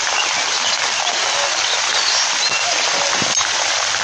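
Light rain pattering on pond water and vegetation as a steady hiss, with a few short high chirps scattered through it and one sharp click about three and a half seconds in.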